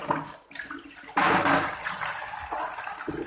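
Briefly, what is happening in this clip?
A block of set cream (malai) being knocked out of a plastic tub into a steel pot: a few knocks.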